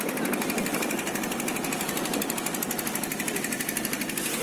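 A boat's engine running steadily, with a rapid, even chugging.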